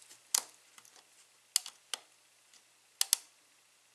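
Steel lock pick and tension wrench clicking against the pins and plug of an EVVA euro cylinder lock during single-pin picking: about five sharp, irregular clicks, two close together a little after three seconds, with faint ticks between.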